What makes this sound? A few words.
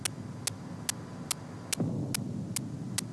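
recording noise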